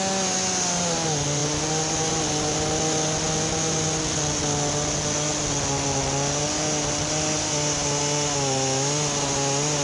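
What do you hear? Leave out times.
Brand-new Stihl MS170 two-stroke chainsaw running at full throttle while cutting through logs, its engine note sagging a little under load.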